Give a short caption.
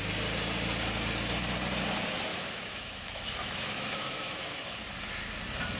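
Toyota Tacoma pickup's engine revving up and down as the truck crawls over a rock ledge.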